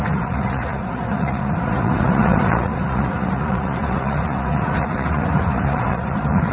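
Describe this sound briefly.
Scania K380 coach's rear-mounted DC12 inline-six diesel (380 hp), heard from inside the bus while it is under way. The engine note swells and climbs.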